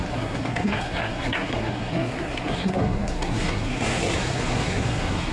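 Steady low rumble of construction machinery running, with two sharp knocks, about one second and two and a half seconds in.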